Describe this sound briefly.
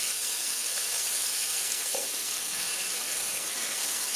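Rice noodles and sauce sizzling steadily in a hot oiled frying pan as they are stir-fried.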